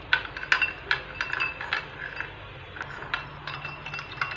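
Metal spoon stirring sugar and water in a small ceramic bowl, clinking against the sides in quick, irregular strokes as the sugar dissolves into simple syrup.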